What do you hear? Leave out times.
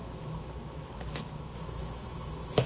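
Planner sticker sheets being handled.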